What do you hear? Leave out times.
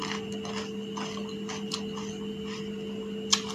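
Crisp fuchka (pani puri) shells crunching and clicking as they are handled, filled and bitten.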